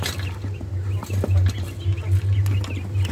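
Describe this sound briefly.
Japanese quail in a cage making soft clucking calls, with scattered short clicks and scrapes, over a steady low hum.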